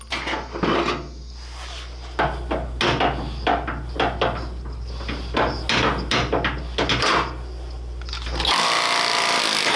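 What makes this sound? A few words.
impact wrench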